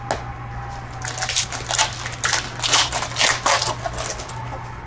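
Foil wrapper of a trading-card pack crinkling in the hands as it is opened, a quick run of crackles over about three seconds, after a single sharp click near the start.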